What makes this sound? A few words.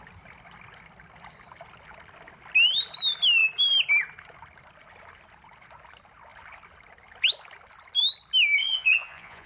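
magpie-robin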